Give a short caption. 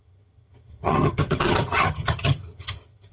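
Paper trimmer's cutting blade sliding down its track and slicing through a strip of white cardstock.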